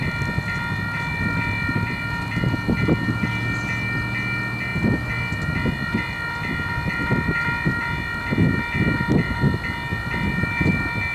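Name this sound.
crossing bell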